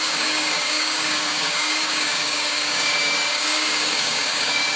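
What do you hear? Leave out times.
Electric hand mixer running steadily, its beaters whipping egg yolks and sugar in a bowl, with a motor hum that wavers slightly in pitch.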